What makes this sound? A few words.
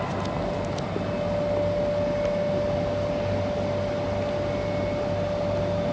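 machinery hum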